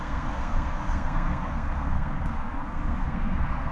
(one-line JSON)
{"title": "Lagan Footpath - soundwalk near the Lagan", "date": "2010-02-18 17:33:00", "description": "Soundwalk near the lagan path.\nUse headphones for better reproduction.", "latitude": "54.59", "longitude": "-5.92", "altitude": "4", "timezone": "Europe/Berlin"}